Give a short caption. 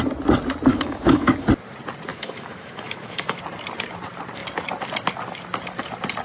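Push broadcast spreader rattling with rapid, continuous clicking from its gears and spinner as it is wheeled across a lawn, throwing out coffee grounds.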